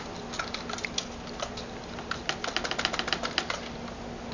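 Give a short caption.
Typing on a computer keyboard.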